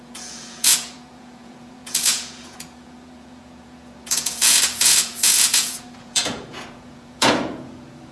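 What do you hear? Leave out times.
Wire-feed (MIG) welder tack-welding new sheet-metal trunk pan to the car body: crackling arc bursts.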